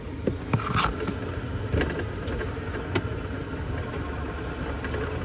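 Golf cart riding over a rough trail: a steady low rumble, with several rattling knocks from the cart in the first three seconds.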